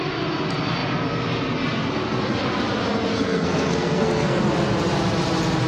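Airplane passing low overhead: a loud, steady engine drone that slowly falls in pitch as it goes by.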